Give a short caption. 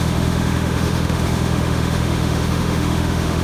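Small tractor's engine running at a steady pace as the tractor drives along, heard from on board: a constant low drone that does not rise or fall.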